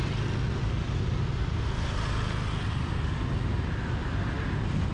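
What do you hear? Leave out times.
Motor traffic on a street: a steady low rumble of vehicle engines and tyres that never lets up.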